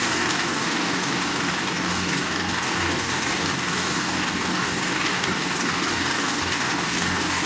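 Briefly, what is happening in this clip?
Engine of a tracked rice-hauling carrier idling steadily at an even pitch.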